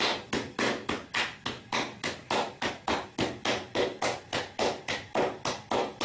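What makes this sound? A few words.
tapping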